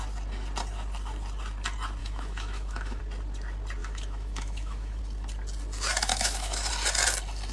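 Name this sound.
ice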